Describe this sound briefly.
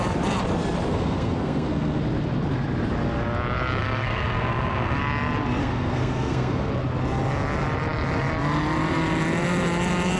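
Four-cylinder race car engine heard on board, revving hard, its pitch climbing and dropping again and again as the throttle is worked through the turns.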